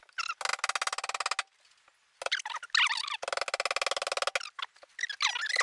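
Claw hammer driving small nails into a thin 3 mm MDF cabinet back panel, played fast-forward: three runs of very rapid taps, with high chirping sounds between them.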